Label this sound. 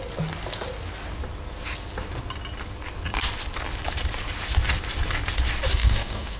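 pouring liquid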